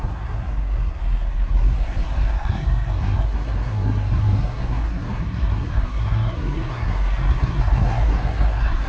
all the mornings of the ... - aug 27 2013 tuesday 08:04
Maribor, Slovenia, 27 August 2013, ~08:00